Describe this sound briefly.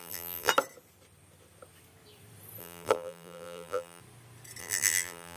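Light knocks and clinks of a plastic tea strainer and a cup being handled and set against each other on a wooden table. A handful of short separate taps.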